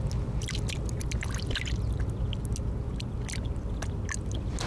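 Hands rinsing in shallow pond water: small irregular splashes and drips, heard as a scatter of sharp little ticks.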